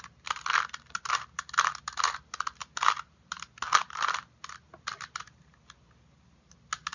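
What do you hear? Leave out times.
Rubik's cube being turned rapidly by hand: quick runs of plastic clicking and clacking as the layers twist.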